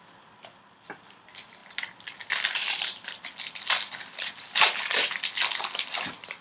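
Foil wrapper of an O-Pee-Chee Platinum hockey card pack being torn open and crinkled by hand. It starts about one and a half seconds in as rapid crackling bursts that run until just before the end.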